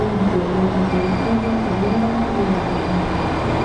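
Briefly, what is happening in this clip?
A JR West 223 series electric train pulling into the platform and slowing to a stop. Its running noise is a steady rumble with wavering tones through it.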